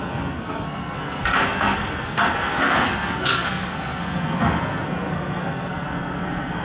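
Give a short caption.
CAT tracked excavator's diesel engine running steadily.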